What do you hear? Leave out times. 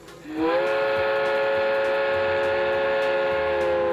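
Train whistle sounding in two long blasts, each a steady chord-like tone that sags in pitch as it cuts off.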